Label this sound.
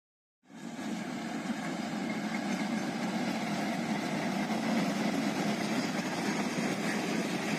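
diesel locomotive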